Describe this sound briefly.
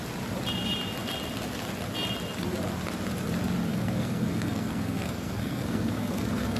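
Steady rain falling.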